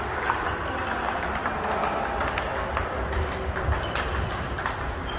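Table tennis balls clicking off bats and tables in a rally warm-up, irregular sharp clicks from more than one table over a steady hall background.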